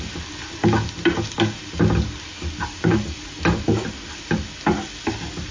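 A wooden spatula stirring fried onions and spices in a nonstick frying pan: repeated short taps and scrapes against the pan, about two a second, over a faint sizzle of hot oil.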